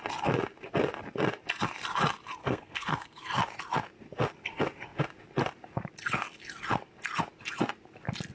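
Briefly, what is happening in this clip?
Close-up crunching as a hard, pink, corn-cob-shaped treat is bitten and chewed, a dense run of sharp cracks that goes on without a break.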